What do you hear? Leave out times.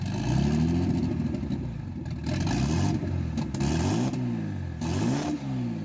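Turbocharged VR6 engine running on its first start after the turbo conversion.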